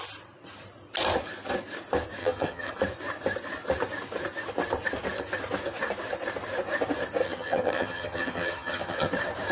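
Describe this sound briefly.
Wooden rolling pin rolling out flat-bread dough on a floured wooden board. A few separate knocks and taps come first.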